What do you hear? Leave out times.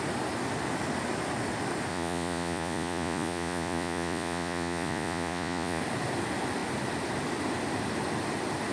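Steady rush of a waterfall cascading over rock ledges into a pool.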